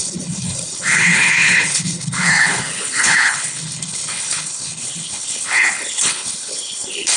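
Mustard seeds and cumin sizzling in hot mustard oil in a kadhai, with a few sharp pops as the seeds crackle. Several short animal calls come through, the longest about one and a half seconds in.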